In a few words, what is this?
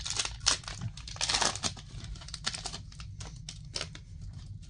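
foil wrapper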